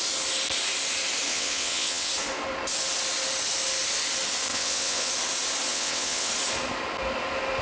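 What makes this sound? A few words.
spray gun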